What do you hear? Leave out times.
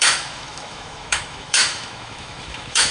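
Hammer blows.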